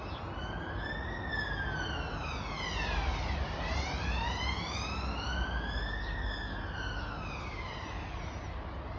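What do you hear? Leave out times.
An emergency-vehicle siren wailing.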